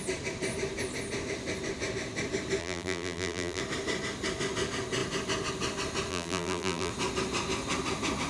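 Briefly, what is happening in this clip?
760 mm narrow-gauge forest-railway steam locomotive working past, its exhaust chuffing in a steady beat with a hiss of steam.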